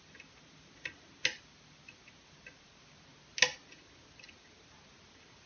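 Scattered faint metallic clicks of a lock pick working the pins of a pin-tumbler challenge lock under light tension. There are two clicks a little after one second and the loudest about three and a half seconds in, with softer ticks between.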